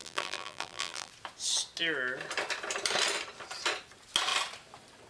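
Kitchen utensils clattering and rattling in a drawer as someone rummages for a stirring spoon, with a string of quick clicks and clinks.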